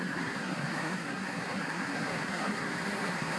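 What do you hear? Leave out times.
2011 Ford F-150's 5.0-litre V8 at wide-open throttle from a standstill, heard inside the cab.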